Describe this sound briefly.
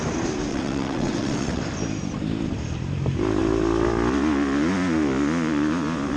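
Dirt bike engine, heard from on board, revving hard and easing off again and again as it is ridden round a motocross track. The pitch climbs through the gears.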